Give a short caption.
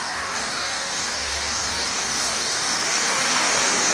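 Steady road traffic noise, with vehicles passing.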